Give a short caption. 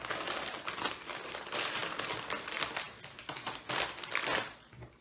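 Crinkling of a bag of pumpkin corn chips as a hand rummages inside it and pulls chips out.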